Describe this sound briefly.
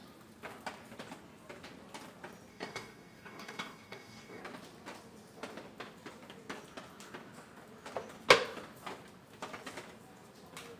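Checker pieces clacking down on a wooden checkers board.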